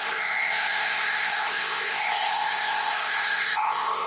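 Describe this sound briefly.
An electric power tool's motor running with a steady whine while working wood. The tone shifts a couple of times.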